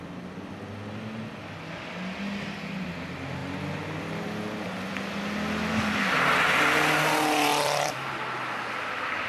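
Audi A4 1.8T's turbocharged four-cylinder, running headers, gutted catalytic converters and a Magnaflow straight-pipe exhaust, accelerating toward and past: the engine note climbs in pitch and grows louder over several seconds, is loudest about five and a half to seven and a half seconds in, then drops off abruptly.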